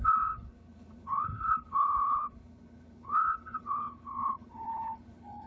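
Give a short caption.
Whistling.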